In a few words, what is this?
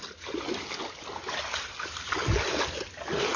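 footsteps in water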